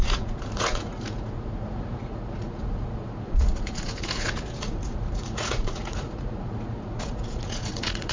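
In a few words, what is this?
card pack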